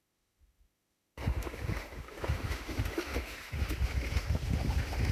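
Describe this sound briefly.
Wind buffeting the microphone.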